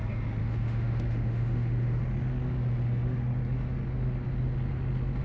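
Chevrolet Suburban's engine pulling hard up a sand dune, heard from inside the cab: a loud, steady drone whose pitch creeps up slightly.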